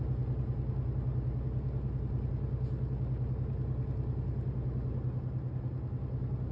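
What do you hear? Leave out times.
18-wheeler semi truck's diesel engine and road noise, heard from inside the cab.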